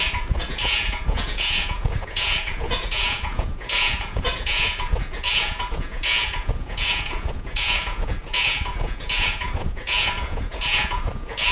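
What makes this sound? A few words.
ratchet wrench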